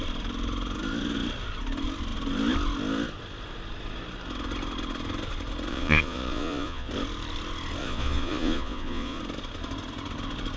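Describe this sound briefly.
Dirt bike engine running with the throttle rising and falling, with occasional knocks and clatter from the bike riding over rough ground.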